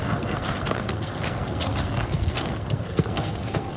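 Hoofbeats of a ridden horse on bare dirt: an irregular run of hoof strikes as she circles and moves off toward the water.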